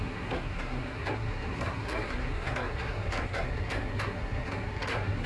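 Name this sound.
rain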